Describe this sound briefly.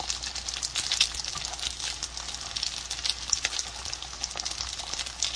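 Daegu-style flat dumplings (napjak mandu) pan-frying, with a steady sizzle and many small crackling pops.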